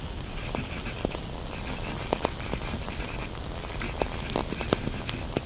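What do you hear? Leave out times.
Pen scratching on paper in quick strokes over a steady hiss, with scattered small crackles from a burning candle.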